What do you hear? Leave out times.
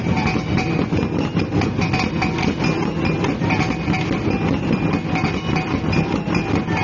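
Traditional gong-and-drum ensemble playing a steady, fast, repeating beat: small gongs laid on a bamboo rack ringing over the strokes of a large drum.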